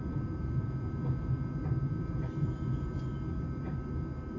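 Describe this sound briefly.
Inside a moving ÖBB Cityjet double-deck passenger coach: the steady low rumble of the train running along the track, with faint steady whining tones and scattered light clicks.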